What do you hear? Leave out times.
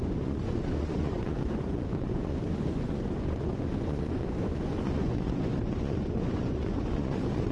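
Loud, steady wind noise of freefall air rushing over a helmet-mounted GoPro's microphone, mostly a deep low rumble with no break.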